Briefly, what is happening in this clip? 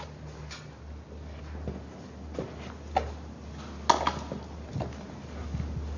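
Footsteps in work boots on concrete with a few scattered sharp clicks, over a steady low hum.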